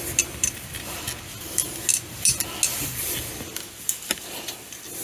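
Scattered sharp clicks and light metallic clinks from small engine parts and tools being handled on a workbench, with the loudest few about two to three seconds in.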